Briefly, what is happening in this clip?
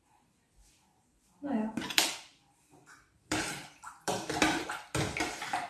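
Kitchen clatter while cooking: a metal spoon knocking and scraping in a stainless steel soup pot, and jars and utensils being handled, in irregular runs of clicks with short pauses.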